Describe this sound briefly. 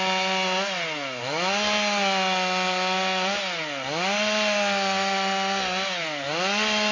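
Stihl MS 382 two-stroke chainsaw at full throttle ripping a board lengthwise into battens.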